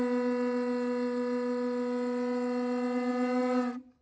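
Conch shell trumpets blown in one long, steady, loud note that cuts off just before the end.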